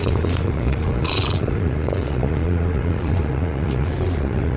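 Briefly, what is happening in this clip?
Domestic cat purring steadily up close.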